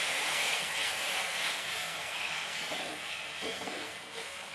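Tamarind water poured into a hot kadai of fried onions, tomatoes and spices, sizzling in a steady hiss that slowly dies down as the pan is stirred.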